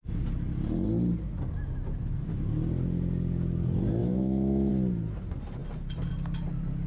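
Off-road buggy engine running under way on a rough dirt track, its pitch rising and falling as the throttle is worked, most plainly about a second in and again from about four to five seconds. A few short rattles and knocks come about six seconds in.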